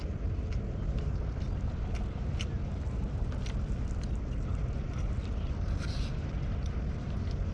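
Steady low rumble with faint, light clicks scattered through it.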